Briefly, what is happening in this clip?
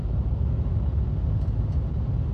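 Steady low rumble inside an MCI D4505 motorcoach cruising at highway speed: the coach's engine drone and tyre and road noise, heard from the passenger cabin, with a few faint ticks now and then.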